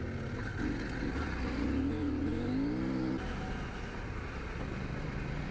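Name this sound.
motorcycle engine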